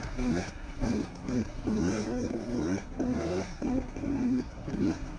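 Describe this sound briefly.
Enduro dirt bike engine heard from on board, revving up and down over and over as the bike is ridden along a rutted, muddy forest trail.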